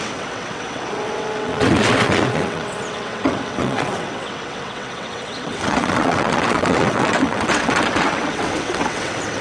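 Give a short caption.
Refuse truck's bin lifter working: motorised whirring as wheelie bins are lifted and tipped.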